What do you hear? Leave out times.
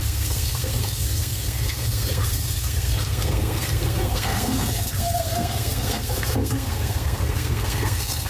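Running water rinsing green tomatoes, a steady splashing rush.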